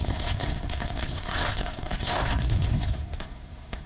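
Foil wrapper of a Topps Chrome baseball card pack being torn open and crinkled by hand, loudest about two seconds in, followed by a few soft clicks near the end.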